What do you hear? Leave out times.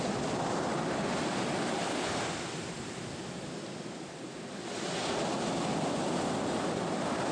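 Sea waves breaking on a beach.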